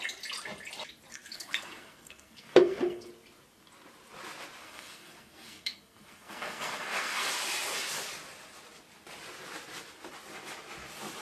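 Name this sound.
pouring water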